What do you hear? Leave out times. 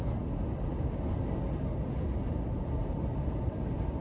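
Steady road and wind noise of a pickup truck driving at highway speed, heard from inside the cab.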